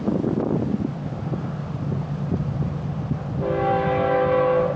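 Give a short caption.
Freight locomotive air horn sounding the grade-crossing signal, long, long, short, long, each blast a chord of several notes, as the train approaches a crossing. A steady low rumble from the approaching train runs beneath.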